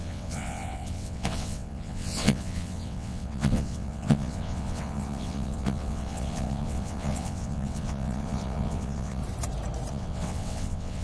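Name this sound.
ratchet wrench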